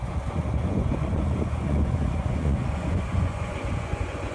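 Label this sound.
train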